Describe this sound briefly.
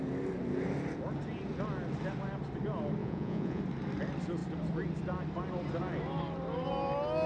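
A pack of dirt-track street stock race cars' V8 engines running at low pace behind the pace line, a steady engine drone.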